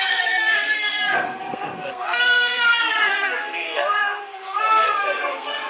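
Infant crying in a series of long wails, each a second or two long, rising and falling in pitch, with short breaks for breath between them.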